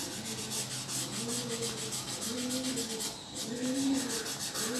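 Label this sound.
cotton bud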